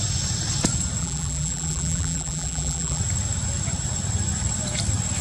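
Insects droning in a steady, high, thin tone, over a constant low rumble, with one sharp click about a second in.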